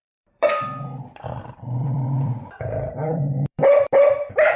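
English Springer Spaniel grumbling and growling in low, drawn-out rumbles, then barking loudly three times near the end. A sharp clack comes just before the barks as the stainless-steel bowl it was holding drops to the tile floor.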